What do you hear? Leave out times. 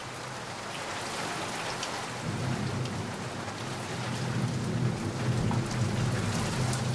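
Heavy rain pouring steadily.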